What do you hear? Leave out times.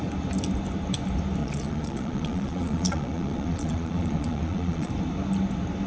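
Spaghetti with egg being stir-fried in a pan and tossed with wooden chopsticks.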